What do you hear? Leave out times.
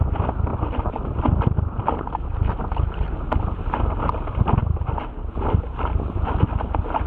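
Topper Topaz sailing dinghy's hull slapping and splashing through choppy water at speed, a steady rush of spray broken by frequent irregular slaps. Heavy wind buffets the boat-mounted microphone.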